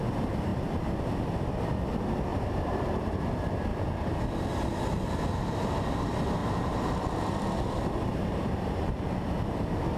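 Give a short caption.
Oval-track race car's engine running hard at racing speed.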